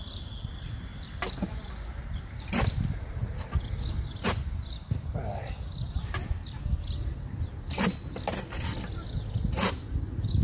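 Manual clamshell post-hole digger driven into lawn soil, with four sharp strikes about two seconds apart as the blades bite into the ground. Birds chirp faintly in the background.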